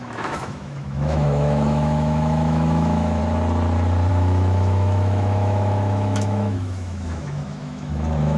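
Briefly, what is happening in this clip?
Cummins L10 diesel engine, loaded to 36,500 lb gross, running through 6-inch straight-pipe stacks as it pulls through the gears.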